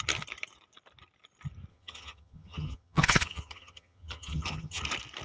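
Scattered crunching and clicking, like footsteps on stone ballast, with one loud sharp crash about two and a half seconds in.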